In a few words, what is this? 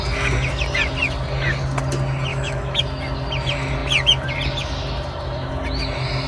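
chicken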